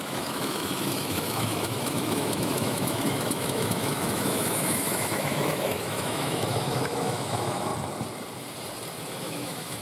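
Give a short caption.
Hornby Dublo three-rail electric model train, a locomotive hauling a rake of tank wagons, running steadily over loose-laid tinplate track.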